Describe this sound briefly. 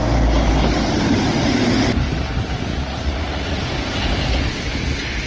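Thunderstorm wind and rain rushing.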